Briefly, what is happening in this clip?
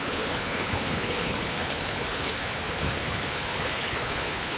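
Heavy rain pouring down steadily, with a few faint scattered drip clicks.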